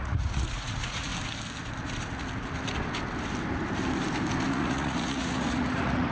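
Dry leaf litter rustling and crackling as a nine-banded armadillo roots through it, over a steady low rumble. A steady low hum comes in about three and a half seconds in.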